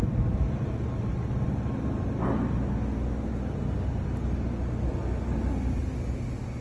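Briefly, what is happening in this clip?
Boat engine running steadily under way, with water rushing past the hull.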